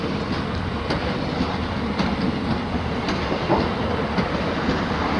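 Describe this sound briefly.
Talgo Pendular train hauled by a Renfe class 354 diesel locomotive approaching and passing.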